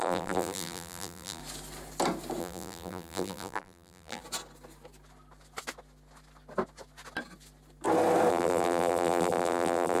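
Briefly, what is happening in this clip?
Light clicks, knocks and rattles of metal parts being handled, including a bit being fitted into a drill press chuck.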